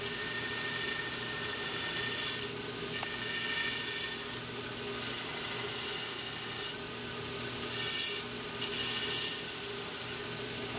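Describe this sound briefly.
Power grinder running with a steady motor hum, grinding into the fiberglass-backed wood of a take-down longbow's limb sleeve.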